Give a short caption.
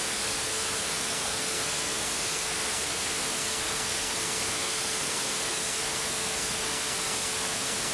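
Static hiss from a 1980s analogue television tuned with no antenna: a loud, steady hiss, brightest in the highs, with a faint steady tone underneath.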